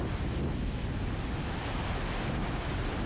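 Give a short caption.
Black Sea surf breaking and washing up a sandy beach in strong wind, the wind buffeting the microphone with a heavy rumble.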